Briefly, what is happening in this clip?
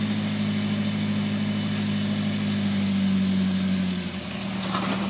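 Rock crawler's engine running at low revs, its pitch rising and falling several times as the throttle is worked against a rock ledge.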